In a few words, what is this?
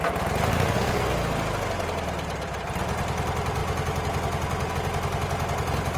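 lawnmower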